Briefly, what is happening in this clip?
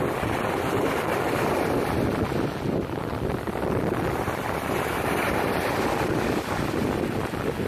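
Small waves breaking at the water's edge and washing up over sand, a steady surging rush of surf, with wind buffeting the microphone.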